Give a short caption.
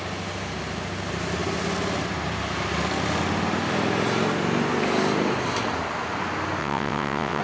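Harley-Davidson V-twin motorcycle engines idling and pulling away in street traffic.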